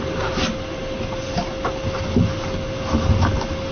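Cardboard trading-card box being handled and opened: soft scrapes and light knocks, with one sharper knock about two and a half seconds in.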